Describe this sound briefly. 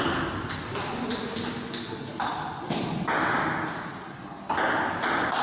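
Table tennis ball clicking sharply off paddles and the table, with irregular hits through a rally and a short ring after each.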